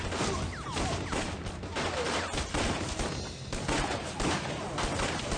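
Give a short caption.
Sustained gunfire.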